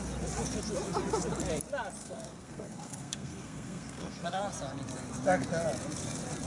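Several people talking outdoors, mostly in Polish, with a short call of "Został! Został!" about half a second in.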